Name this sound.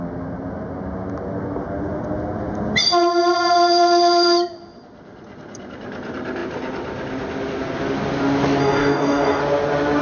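electric train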